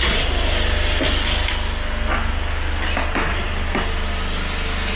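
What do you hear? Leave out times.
Steady low rumble inside a passenger vehicle setting off after its doors close.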